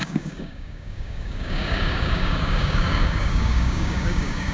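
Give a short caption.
Heavy-equipment engine running steadily, with a few sharp knocks along the way.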